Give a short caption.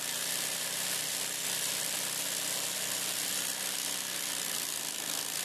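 Electric sewing machine used for free-hand machine embroidery, running steadily with its needle stitching rapidly through fabric in a hoop.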